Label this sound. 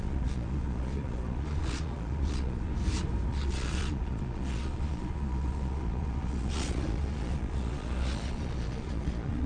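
cat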